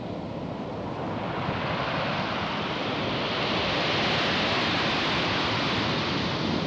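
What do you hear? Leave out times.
Rough sea surf crashing against and over a concrete groyne, in two long swells of breaking waves.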